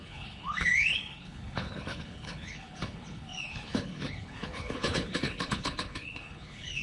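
Hornbill's bill knocking and tapping against the camera in scattered clicks, with a quick run of taps about four and a half seconds in. Short rising bird chirps sound between the taps, the loudest one about half a second in.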